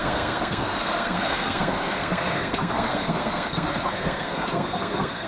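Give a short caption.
A train running along the track: a loud, steady rumble and hiss.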